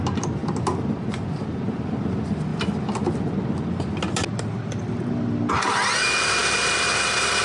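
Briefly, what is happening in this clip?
A few light clicks and knocks.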